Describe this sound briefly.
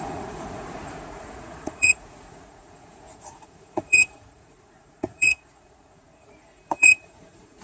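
Handheld MaxiDiag Elite OBD scan tool beeping as its buttons are pressed: about eleven short, high beeps at irregular intervals.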